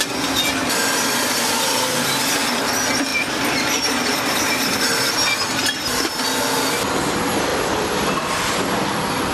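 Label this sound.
factory machinery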